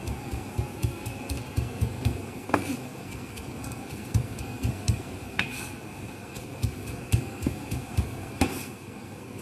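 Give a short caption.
Chef's knife chopping chicken and vegetables on a wooden cutting board.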